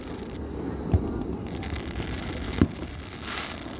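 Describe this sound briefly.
A fireworks display: a rapid, irregular run of sharp bangs and crackling bursts, with several short high whistles falling in pitch.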